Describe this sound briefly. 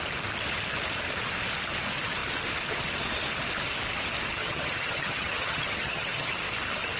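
Shallow river flowing steadily over stones, an even rushing wash of water, with a thin, steady high-pitched whine running over it.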